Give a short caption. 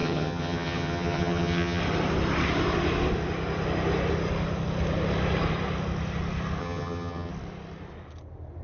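Bombardier Dash 8 Q400 turboprop on final approach and landing: a steady low propeller drone under engine noise that grows louder as the aircraft passes close, with a faint high whine slowly falling in pitch.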